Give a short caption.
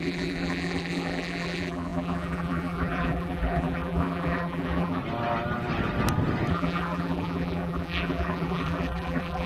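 A large-scale RC Spitfire's 3W 75cc two-stroke petrol engine running at flying speed through a scale exhaust, with a propeller drone. Its note rises and falls as the plane passes.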